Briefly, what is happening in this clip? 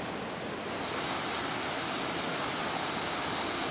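Nabegataki waterfall's thin curtain of water pouring into its pool, a steady rushing hiss.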